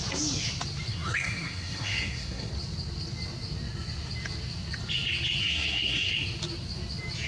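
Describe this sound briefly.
Wild birds calling: two short rising whistles and a rapid trill, over a steady high-pitched pulsing insect drone.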